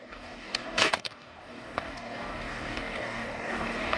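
Ring 16 speedboat running at speed, heard through a waterproof camera case on the hull: water rushing along the hull over a steady engine hum, growing gradually louder. A few sharp knocks sound about a second in.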